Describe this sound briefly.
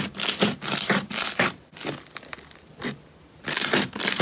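Clear purple slime pressed and poked by hand, giving a fast run of sharp pops and clicks.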